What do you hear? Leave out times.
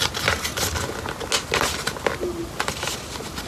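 A sheet of paper being folded and creased by hand: faint rustling with scattered sharp crackles as the folds are pressed.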